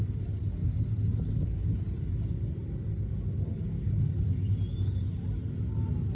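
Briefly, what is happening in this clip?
Motorcycle engines running at low revs, a steady, loud, low-pitched sound.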